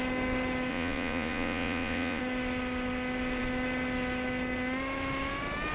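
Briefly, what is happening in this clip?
Electric motor and propeller of an RC foam trainer plane, heard from an onboard camera.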